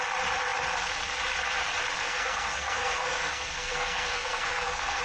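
Banana slices deep-frying in hot oil on high flame, a steady sizzle as the water still in the slices boils off.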